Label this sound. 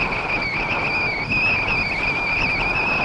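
racing powerboat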